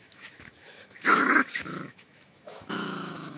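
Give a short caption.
Puppy growling in short angry bursts.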